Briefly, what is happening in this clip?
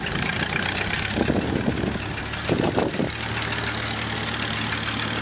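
Ford 2N tractor's four-cylinder flathead engine running steadily at low speed as the tractor drives and steers on snow.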